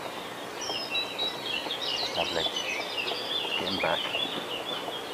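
A songbird singing a fast, twittering run of high chirps and warbles, with a couple of soft rustles as a carp is laid down on an unhooking mat.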